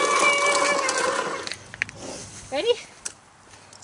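A baby's long, steady high-pitched "aah" held for nearly two seconds, then fading. A short click follows about halfway through.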